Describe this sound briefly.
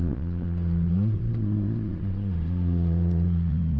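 Honda Civic four-cylinder engine and straight-through sport exhaust droning inside the cabin while driving; the exhaust has no catalytic converter and no rear muffler, only a large intermediate muffler.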